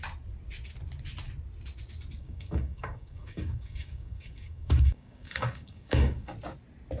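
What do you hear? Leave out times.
Food being cut by hand: scattered light knife clicks and scrapes.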